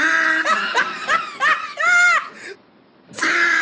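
Loud laughter in short choppy bursts, with a high squeal that rises and falls about two seconds in, a brief pause, then the laughing starts again.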